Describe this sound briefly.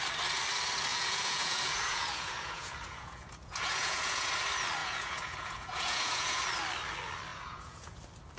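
Bauer 20V cordless electric chainsaw cutting through a tree limb. The motor runs in three surges, its pitch falling away as it slows after each one.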